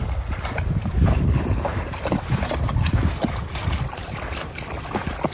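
Shallow lake water splashing and lapping at the shore, a string of small, irregular splashes and clicks.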